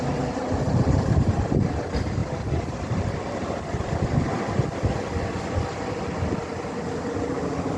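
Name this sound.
engine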